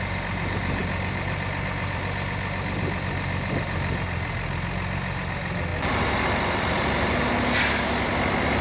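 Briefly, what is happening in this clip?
Avia trial truck's engine running at low revs as it crawls over rough ground.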